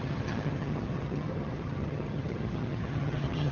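Steady low rumble and hiss of outdoor background noise, with no distinct event.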